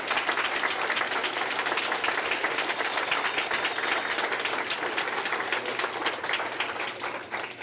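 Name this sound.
audience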